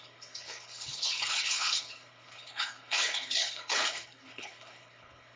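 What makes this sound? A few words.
card packs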